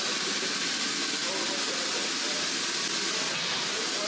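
Steady hiss of steam from standing steam locomotives, with faint voices underneath.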